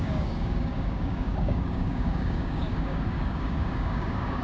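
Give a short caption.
Steady low rumble of engine and road noise inside a moving car's cabin.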